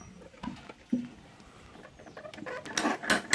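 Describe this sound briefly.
Scattered knocks and clicks of someone moving through a bamboo-and-wood tree house.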